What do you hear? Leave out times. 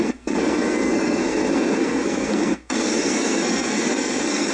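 Elesories S5 STD white noise machine playing white noise from its speaker.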